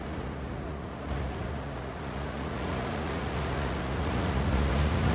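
Steady rushing noise, wind buffeting the microphone, with an unsteady low rumble that grows a little louder near the end.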